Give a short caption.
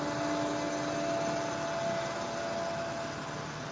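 Diesel engines of road-works machinery and passing trucks and cars running steadily, with a road roller working the gravel bed.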